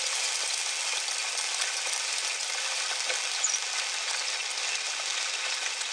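Stick (shielded metal arc) welding with a 1/8-inch E7018 electrode on reverse polarity: the arc gives a steady, even crackling sizzle as a bead is run along the steel plate's groove.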